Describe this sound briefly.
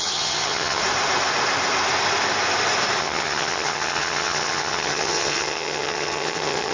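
Heavy diesel engine of a Faun SLT 50 8x8 tank transporter running steadily under load while it hauls a laden trailer through sand.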